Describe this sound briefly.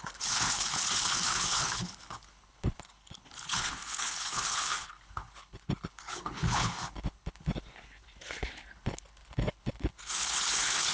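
Clear plastic bag crinkling and rustling in several bursts as a silicone mask is unwrapped from it.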